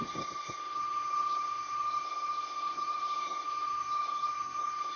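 Electric random orbital sander running with a steady high whine while sanding a birch crotch slab with 80-grit paper.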